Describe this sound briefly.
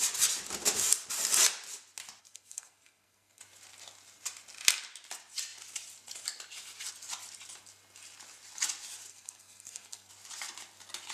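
Packaging being handled during an unboxing: a polystyrene foam box and plastic wrapping rubbing, crinkling and knocking as parts are lifted out, in irregular clicks and rustles.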